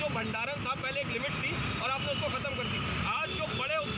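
A man speaking in Hindi into press microphones, with a steady low rumble of background noise under his voice.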